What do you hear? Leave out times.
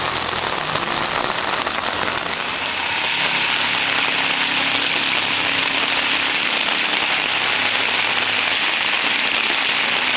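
Heavy monsoon rain pouring steadily.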